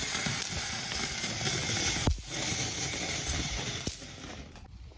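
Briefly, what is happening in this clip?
Diwali firecrackers going off: three sharp bangs.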